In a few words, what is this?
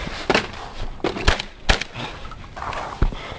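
shotgun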